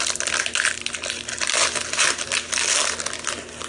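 Trading-card pack's foil wrapper crinkling as it is torn open and handled; a dense crackling that stops shortly before the end.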